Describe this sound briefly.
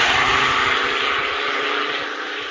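Volvo S60 D5's 2.4-litre five-cylinder turbo diesel with a straight-pipe exhaust (no muffler, no catalytic converter) as the car drives past.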